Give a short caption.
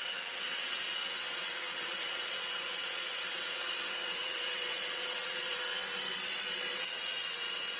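Syma S026G mini Chinook RC helicopter in flight.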